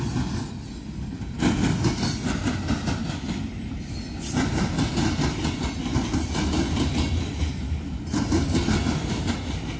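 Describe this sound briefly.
Railroad cars of a passing train rolling by, their wheels clicking over the rail joints.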